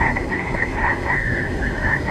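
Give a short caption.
Swamp ambience of frogs croaking, with wavering high chirping calls over a building rumble.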